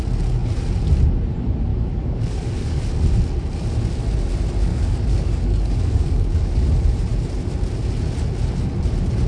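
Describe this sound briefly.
Steady in-cabin noise of a car driving on a wet highway in heavy rain: a low road and engine rumble under the hiss of rain and wet tyres.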